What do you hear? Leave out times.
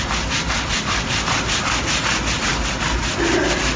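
Stiff-bristled scrub brush on a pole scrubbing quickly back and forth across a painted, textured stucco wall, a rhythmic scratchy brushing that works a sprayed rust stain off.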